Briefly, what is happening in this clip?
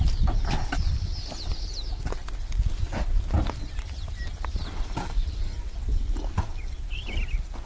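Outdoor field ambience.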